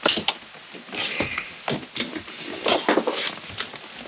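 Plastic lower dash trim panel being pushed and fitted into place: a series of sharp plastic clicks and knocks, with softer rubbing and rustling between them.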